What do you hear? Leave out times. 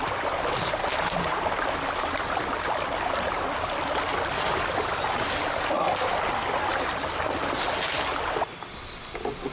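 Soft, even rush of stream water with light rustling and small clicks in the undergrowth.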